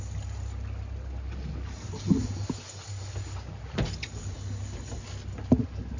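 Boat's outboard motor running steadily as a low rumble, with a few sharp knocks on the hull or gear, the loudest about two seconds in and near the end.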